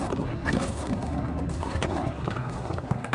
Part three of soundwalk in Woodland Park for World Listening Day in Seattle Washington.